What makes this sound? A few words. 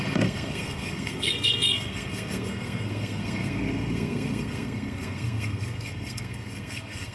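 vehicle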